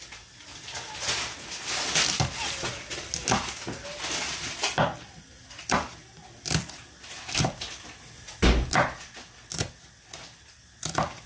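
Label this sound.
knife chopping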